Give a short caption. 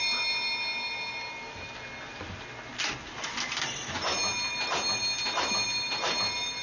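Gamewell fire alarm telegraph repeater running through a cycle. Its clockwork clicks and a bell is struck again and again, each stroke ringing on and fading.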